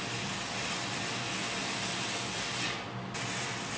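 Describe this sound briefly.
Stick-welding arc from a 6011 electrode, run on a Diversion 165 welder, crackling and hissing steadily.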